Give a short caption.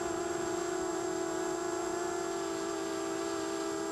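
Quadcopter's electric motors and propellers whining steadily in flight, heard through the onboard camera.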